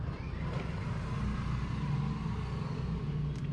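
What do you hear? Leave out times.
Steady low rumble of a motor vehicle's engine running.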